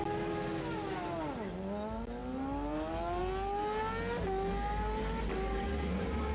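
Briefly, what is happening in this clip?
Drag-racing motorcycle engine revving hard.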